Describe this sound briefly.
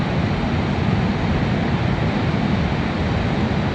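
Steady rush of river rapids, an even, unbroken roar of moving water.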